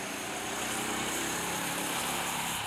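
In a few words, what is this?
go-kart engine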